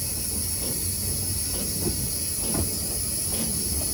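Water pump of a Cockerill vertical-boilered shunting locomotive running as the engine moves, its clack valve clunking at irregular intervals over a steady hiss of steam and a low rumble.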